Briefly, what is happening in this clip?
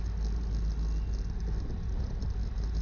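Wind buffeting a bicycle racer's GoPro microphone at speed, a loud steady rumble, with scattered sharp clicks from the bike.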